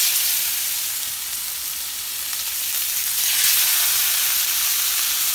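Raw chicken breasts sizzling as they go into a hot non-stick pan of melted butter. The sizzle starts suddenly and flares up again about three and a half seconds in.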